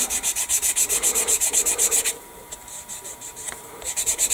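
Rapid back-and-forth hand-sanding of a plastic scale-model kit part, smoothing off the nub left where it was clipped from the sprue. The strokes run for about two seconds, pause, then start again near the end.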